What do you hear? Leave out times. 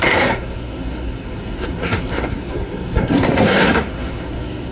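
Two short bursts of mechanical clatter from a dialysis machine.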